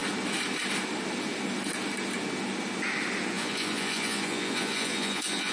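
Steady hum and fan noise of a laser welding machine running, with a few short sharp clicks.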